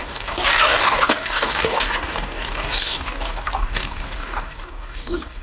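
Water trickling and lapping, with small splashes and a louder splash about half a second in. Near the end, a few short, low hooting calls begin.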